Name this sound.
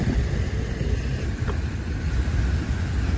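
ambient noise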